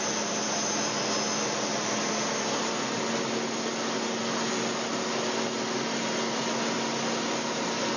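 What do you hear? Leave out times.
BAC Strikemaster's Rolls-Royce Viper turbojet at high power during take-off and climb-out, heard inside the cockpit.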